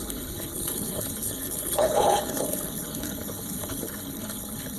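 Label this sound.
fire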